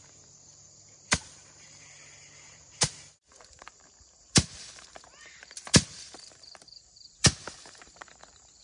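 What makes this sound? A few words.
tool blows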